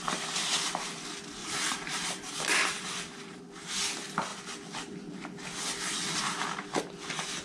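Handling noise from a stroller being assembled: fabric rustling, with scattered plastic clicks and knocks as the fabric seat is worked onto the metal frame. A sharp knock about two and a half seconds in is the loudest.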